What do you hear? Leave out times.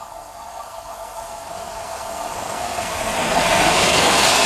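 PKP Intercity passenger train, an EP09 electric locomotive hauling a rake of coaches, approaching and passing close by without stopping.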